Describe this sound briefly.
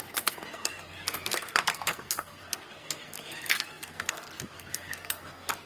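Irregular sharp clicks and crackles of pliers working a metal drum-head hoop, crimping clear mylar film onto it as the film crinkles.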